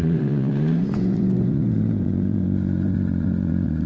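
Turbocharged Yamaha Sidewinder snowmobile's three-cylinder four-stroke engine, revving up to a peak about a second in. The throttle then comes off and it winds down, its pitch falling slowly and steadily.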